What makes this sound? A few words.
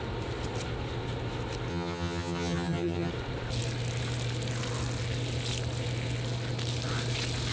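shower spray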